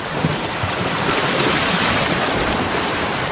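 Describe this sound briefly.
Small waves in the Ria Formosa lagoon lapping and splashing against a pontoon.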